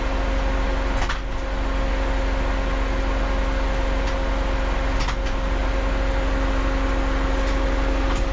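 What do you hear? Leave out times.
Steady machine hum with a low rumble and two constant tones, and a few faint clicks scattered through it.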